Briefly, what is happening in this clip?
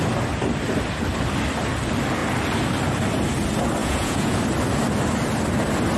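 Water gushing in a torrent from a dam's outlet gate opened for the first time in years: a loud, steady rush of pouring water and spray.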